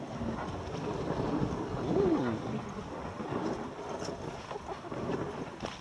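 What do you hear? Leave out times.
A moving dog sled: its runners scrape and rumble over the snowy trail in a steady noisy rush.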